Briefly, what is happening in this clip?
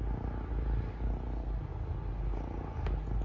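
Domestic cat purring close by, a steady low rumble, with a few faint clicks mixed in.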